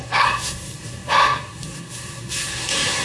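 A dog barking twice, about a second apart, followed by a soft rustling noise.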